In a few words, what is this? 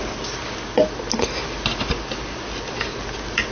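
floppy drive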